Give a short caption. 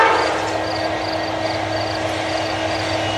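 Amtrak passenger train led by a GE P42DC diesel locomotive passing at speed. The horn sounds two short blasts as the train approaches.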